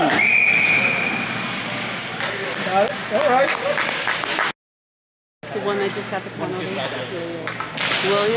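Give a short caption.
Indoor ice-rink game sound: indistinct spectator voices and shouts over repeated sharp clacks and thuds of sticks, puck and boards.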